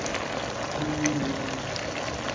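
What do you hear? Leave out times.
Taro and onion-tomato masala sizzling softly in an aluminium pot as a steady, even hiss.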